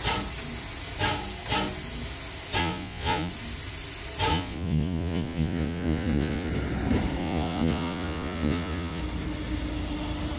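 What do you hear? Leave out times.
Pt47 steam locomotive hissing steam from its open cylinder drain cocks, with irregular knocks and clanks over the hiss.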